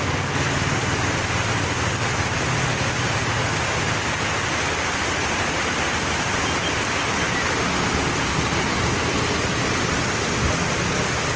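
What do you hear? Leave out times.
Heavy rain pouring onto a wet asphalt road, a steady even hiss.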